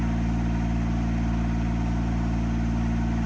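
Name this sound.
lift engine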